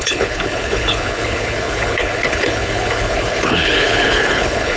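Hands fitting a bracket among the wiring in a car engine bay: a few light clicks and knocks of plastic and metal parts, and a rustling scrape about three and a half seconds in, over a steady low hum.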